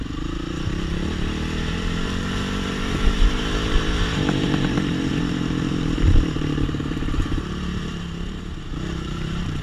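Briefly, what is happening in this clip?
Trail motorcycle engine running off-road.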